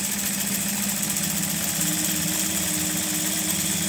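Juki LZ-586 industrial straight-and-zigzag sewing machine running steadily, sewing a zigzag stitch through thick layered fabric. Its motor hums under the rapid needle strokes, the hum shifting slightly about two seconds in.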